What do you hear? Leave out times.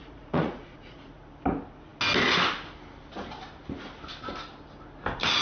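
Plywood shelf being handled and fitted between plywood cabinet sides: a few sharp wooden knocks.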